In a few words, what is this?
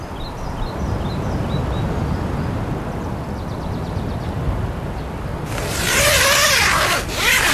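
zipper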